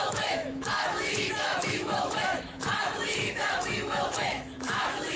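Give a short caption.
A crowd of protesters chanting a slogan in unison.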